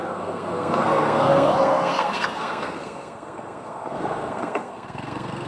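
A fire truck driving past on the road: its engine and tyre noise swells to a peak about one and a half seconds in, then fades away.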